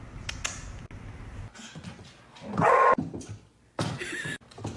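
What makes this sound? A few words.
dog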